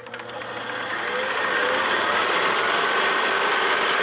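Film projector running: a fast, steady mechanical clatter with a whirring tone, starting with a click and fading in over the first two to three seconds.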